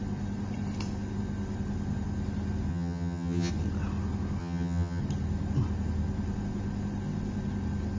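A metal spoon clinks sharply a few times against a plate while he eats rice, the loudest clink right at the start. A steady low hum runs underneath.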